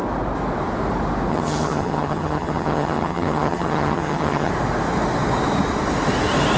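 Class 360 Desiro electric multiple unit approaching on the line: a steady running noise that slowly grows louder and brighter near the end as the train draws close.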